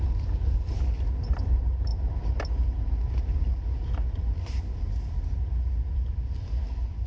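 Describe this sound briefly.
In-cabin driving noise of a Suzuki Grand Vitara: a steady low engine and road rumble.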